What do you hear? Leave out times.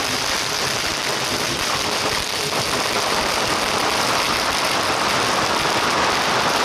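A long string of firecrackers going off in a dense, continuous crackle.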